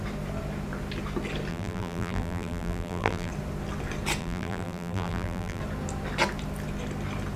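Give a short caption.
Close-miked chewing and slurping of instant noodles and luncheon meat: scattered wet mouth clicks and smacks over a steady low hum.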